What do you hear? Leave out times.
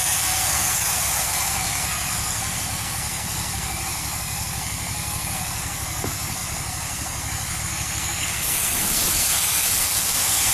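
Band sawmill running steadily with a low drone, its blade cutting through a freshly felled log in two long spells of loud hissing.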